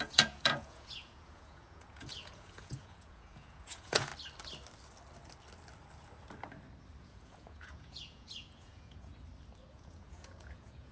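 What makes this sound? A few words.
bird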